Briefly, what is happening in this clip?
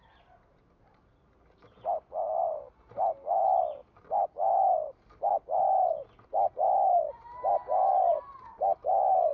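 Spotted dove cooing in two bouts.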